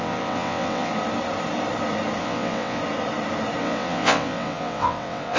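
Small centrifugal blower running steadily under variable-frequency-drive control: a steady rush of air with a faint whine. Near the end come three sharp clicks or knocks, the first the loudest.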